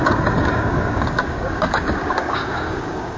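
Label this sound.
water splashing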